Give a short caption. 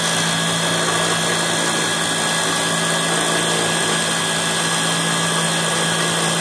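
Spindle of a 1310 CNC engraver running steadily with a constant whine while its small end mill cuts a brass plate, with a dense cutting hiss. The spindle is driven by an offset motor with a 3:1 reduction for metal.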